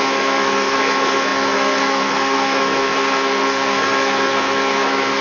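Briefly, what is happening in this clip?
A steady machine hum over an even hiss, holding several constant tones without change.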